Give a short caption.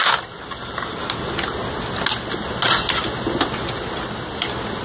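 Small hard plastic clicks and taps as soft plastic laser cannons are pushed onto the pegs of a toy X-Wing's wings.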